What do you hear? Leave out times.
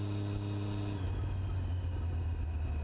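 Triumph Tiger 800XC's three-cylinder engine and exhaust on the move, heard close to the silencer.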